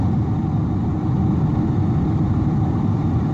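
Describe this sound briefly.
Cabin noise inside a Boeing 747-400 in flight: a steady, loud wash of engine and airflow noise, heaviest in the low end, with faint steady hums in it.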